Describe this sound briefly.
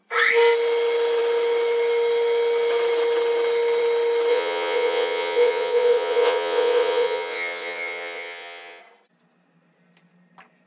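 Pine pieces handled and set down on a workbench with scattered light knocks and clicks.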